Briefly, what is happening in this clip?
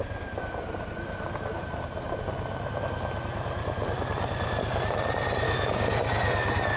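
John Deere Gator utility vehicle's engine running as it drives, with a steady high whine over the engine note.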